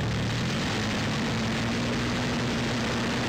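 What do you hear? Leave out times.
The Napier-Bentley's 24-litre Napier Lion W12 aero engine idling loudly through its short stub exhausts.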